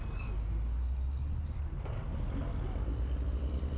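Car driving on an asphalt road, heard from inside the cabin: a steady low rumble of tyre, road and engine noise.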